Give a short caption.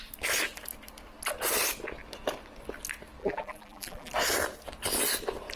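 A person chewing soft durian flesh, with irregular wet mouth smacks.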